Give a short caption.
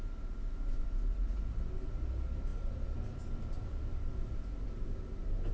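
City bus driving, heard from the front of the cabin: a low engine and road rumble with a faint steady whine.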